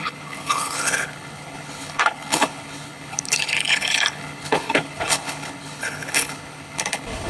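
Boiling water poured from a glass graduated cylinder into a glass jar of solid soap chunks, heard as soft splashing hiss. It comes with a few sharp clicks and knocks of glass being handled and set down.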